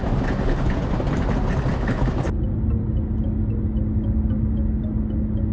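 Outdoor road traffic noise beside a taxi stand. About two seconds in it cuts to the muffled, steady rumble of a car driving, heard from inside the cabin, with a low steady hum.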